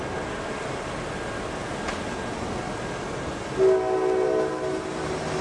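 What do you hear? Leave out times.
CSX diesel freight locomotive sounding its air horn, several notes at once.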